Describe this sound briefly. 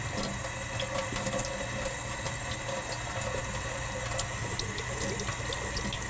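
Kitchen faucet running in a thin stream onto wet poster board in a stainless-steel sink: a steady splashing hiss with small scattered drips and patters, as ink is rinsed off a tempera resist painting.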